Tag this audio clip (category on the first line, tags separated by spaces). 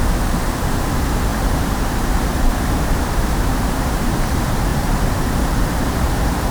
Soundscapes > Nature
data-to-sound artistic-intervention